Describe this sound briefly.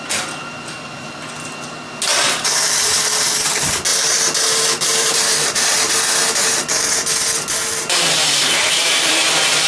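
Arc welding on steel crackles and spits in irregular runs.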